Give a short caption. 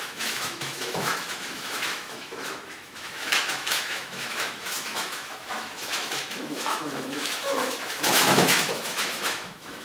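Five-and-a-half-week-old puppies playing and wrestling, giving scattered short whimpers and yelps amid scuffling.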